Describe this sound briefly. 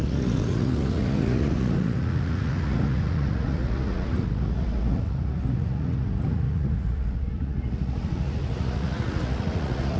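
Motorcycle engine running at low speed, close to the onboard microphone.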